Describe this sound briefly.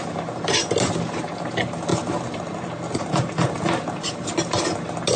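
Kitchen counter handling sounds: knocks and clatter of plastic containers and food packaging being moved and set down.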